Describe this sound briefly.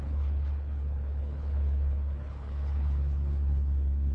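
Street traffic: a steady low rumble of motor vehicles.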